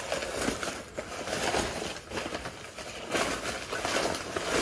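Bubble wrap and crumpled packing paper rustling and crinkling as they are pulled apart by hand, unevenly, with louder stretches in the middle and near the end.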